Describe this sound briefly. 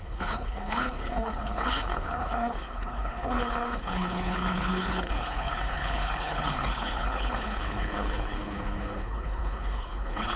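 Exhaust of a 2018 BMW M2's turbocharged inline-six, fitted with an M Performance exhaust and aftermarket downpipes, pulling hard through several gears. The pitch rises in each gear and drops at each shift.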